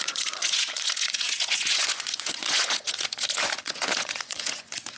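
Foil wrapper of a Dragon Ball Super Card Game booster pack crinkling as it is worked open and the stack of cards is slid out. A dense run of crisp crackling that thins out near the end.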